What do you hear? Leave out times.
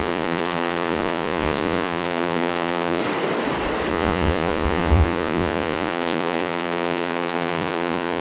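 Provo River water rushing steadily over the streambed.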